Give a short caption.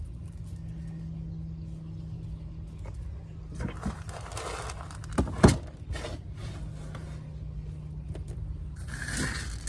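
Small pebbles poured by hand onto potting soil and spread around a cactus, the gravel clattering and scraping in irregular bursts as each handful lands. A steady low hum runs underneath.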